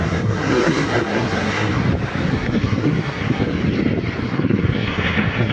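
Airbus A380 on landing approach, its four jet engines giving a steady, dense rush of noise that eases slightly near the end.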